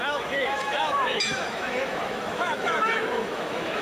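Boxing crowd chattering, many overlapping voices and calls with no single voice in front.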